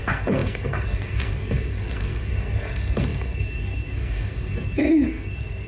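Slime being squeezed and kneaded by hand in a glass dish: soft, faint squishing and small sticky ticks. A brief voice sound about four and a half seconds in is the loudest moment.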